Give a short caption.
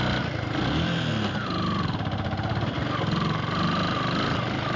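Motorcycle engine running under load while climbing a steep, rutted dirt track, its revs rising and falling again and again as the throttle is worked.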